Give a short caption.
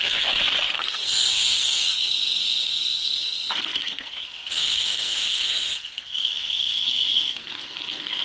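Scuba diver breathing through a regulator underwater.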